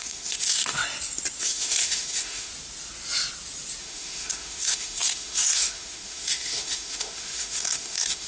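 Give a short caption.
Knife blade chipping and scraping at very hard-packed dirt around a buried glass bottle.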